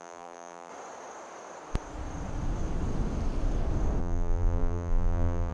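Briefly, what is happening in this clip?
Soundtrack of a night ambience, with crickets chirring in a thin steady high trill.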